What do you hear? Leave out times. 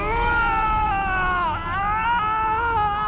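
An anime character's long, high scream of pain after a whip-like open-hand slap to the back.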